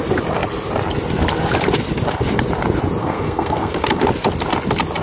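Water sloshing and splashing in a kayak's pedal-drive well, with scattered small knocks and clicks.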